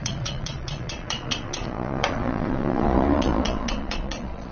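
Quick runs of sharp metallic clicks from pliers working at the piston of a TVS XL Super two-stroke engine, fitting the lock on the piston pin before the cylinder goes on. The clicks come in two groups, with a lone click in between.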